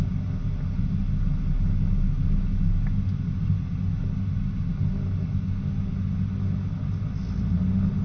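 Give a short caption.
The twin piston engines of a 1976 Aero Commander 500S Shrike Commander, Lycoming IO-540 six-cylinders, running at low power as a steady low drone heard from inside the cockpit during the taxi.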